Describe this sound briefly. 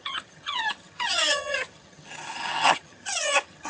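Pug puppy screaming in its crate: a run of about eight high-pitched cries, most falling in pitch, the first harsh and noisy. It is the crying of a newly arrived puppy not yet settled into being crated at night.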